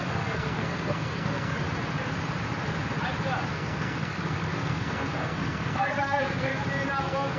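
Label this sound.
go-kart engine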